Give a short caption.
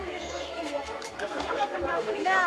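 Only indistinct talk: several voices chattering, with no clear words.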